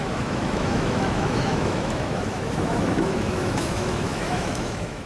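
Steady outdoor street noise, a low rumble with faint distant voices, fading out at the very end.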